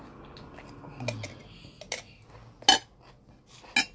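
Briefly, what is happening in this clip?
Metal fork clinking and scraping against a plate of rice.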